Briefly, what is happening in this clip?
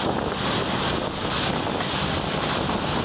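Passenger train running, heard from on board at an open window: a steady rumble and clatter of wheels on the rails mixed with wind buffeting the microphone.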